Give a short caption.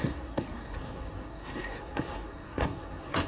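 A cardboard shipping box handled on a desk: knocks and taps as it is set down and touched, with scraping and rubbing against the cardboard.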